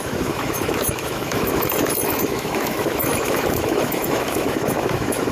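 Honda scooter ridden over a bumpy dirt track: the small engine running under a steady rumble, with frequent irregular knocks and rattles from the body jolting over the rough ground.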